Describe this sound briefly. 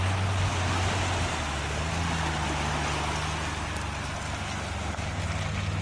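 Suzuki Samurai's engine revving hard under load as the off-roader climbs through mud and scrub, its pitch rising and falling as the throttle changes.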